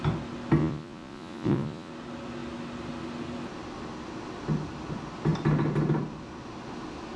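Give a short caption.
Cordless impact wrench running in short rattling bursts, about six of them, as it loosens and tightens the vise bolts on a metal-cutting bandsaw.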